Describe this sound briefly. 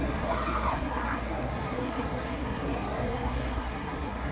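Large diesel trucks rolling slowly past in a parade, their engines a steady low rumble.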